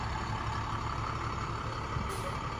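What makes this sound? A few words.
truck engine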